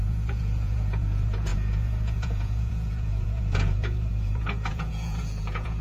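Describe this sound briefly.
Diesel engine of a JCB 3DX backhoe loader running steadily under work.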